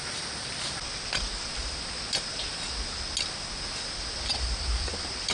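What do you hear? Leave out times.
Long-handled shovel being driven into soil while digging a hole.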